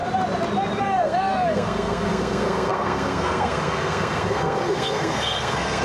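Truck engines running in slow traffic under a steady din, with people shouting: several rising-and-falling calls in the first two seconds, then scattered shorter ones.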